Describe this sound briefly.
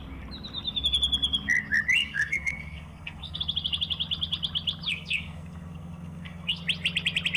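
White-rumped shama singing: long clear whistles gliding in pitch, rapid-fire trilled bursts (the 'tembakan' phrases), and a run of short, quickly repeated falling notes.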